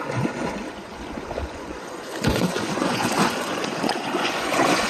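Small waves lapping on a pebble beach, a steady wash of water. A sharp click cuts through about halfway, followed by a few lighter clicks.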